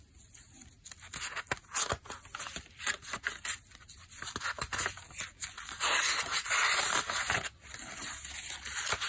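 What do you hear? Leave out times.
Paper pages of an altered Reader's Digest junk journal being turned by hand: dry rustling and flapping in irregular bursts, with a couple of short pauses.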